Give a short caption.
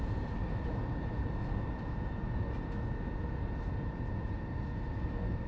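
Alstom Coradia Nordic X61 electric commuter train heard from inside the carriage, cruising: the traction motor whine holds as two steady tones over the rumble of wheels on rail.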